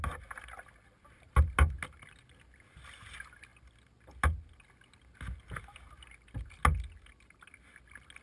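Kayak paddling with a double-bladed paddle on a plastic hull: water splashing and dripping from the blades, broken by a handful of sharp knocks every second or two, some in quick pairs.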